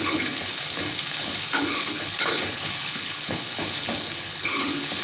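Sliced onions sizzling in oil in a metal kadhai as they soften toward translucent, stirred with a metal spoon that scrapes and clinks against the pan a few times, loudest about two and a half seconds in.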